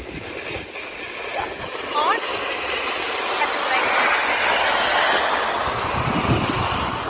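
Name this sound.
wind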